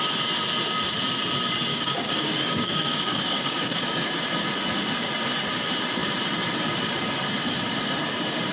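Steady hiss of compressed air from the pneumatic cannon that fires red wax into the corner, slowly fading.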